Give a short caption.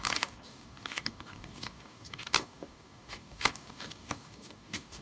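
Wrapping paper being folded and creased by hand on a tabletop: irregular crisp rustles and sharp crackles of paper as fingers press folds flat and tuck flaps behind.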